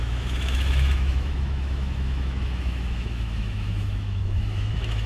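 2009 Honda Accord's 2.2 i-DTEC diesel engine running with a knocking noise that comes on acceleration. The owner takes it for a bottom-end bearing; a mechanic later traced it to a faulty injector.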